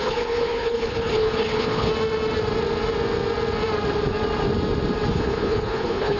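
QAV250 racing quadcopter's brushless motors and propellers whining at a steady high pitch, heard from a camera mounted on the drone, with the pitch wobbling up and down near the end. A rush of wind and airflow runs underneath.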